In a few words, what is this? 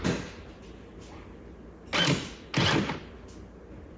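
hood latch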